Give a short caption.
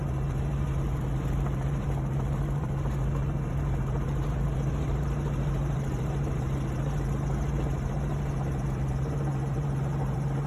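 Tour helicopter's engine and rotor running steadily, heard loud from inside the cabin during the descent onto the helipad: a constant drone with a strong low hum that stays the same throughout.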